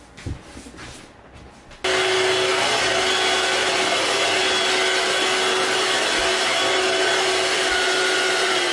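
Upright stick vacuum cleaner starting abruptly after a couple of seconds of faint knocks, then running steadily with a constant motor whine as it is pushed over a rug. Near the end it is switched off and winds down, its whine falling in pitch.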